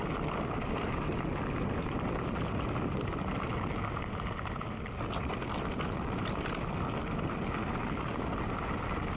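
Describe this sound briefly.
Mountain bike being ridden over rough trail: tyres rolling and rattling over the ground, with wind rumbling on the microphone.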